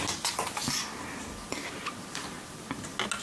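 Pages of a glossy photobook being turned and handled: soft paper rustles and scattered light clicks, with a few sharper clicks near the end.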